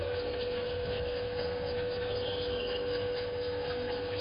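Outdoor bush ambience: scattered short bird chirps and a fast, even pulsing over a steady high hum.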